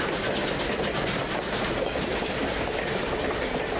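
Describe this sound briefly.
Train approaching on the rails.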